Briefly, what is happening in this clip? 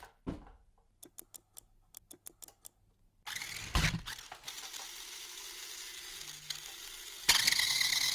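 Small electric toy motors and plastic gearboxes run on far more than their rated voltage, whirring, buzzing and clattering at high speed.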